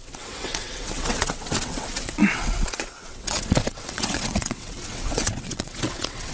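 Footsteps crunching through dry leaf litter and twigs, with brush crackling and rustling in a run of irregular clicks.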